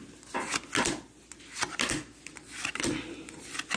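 Topps baseball cards being flipped through one at a time off a hand-held stack, a light sharp card snap about once a second.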